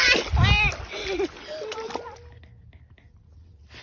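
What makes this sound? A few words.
creek water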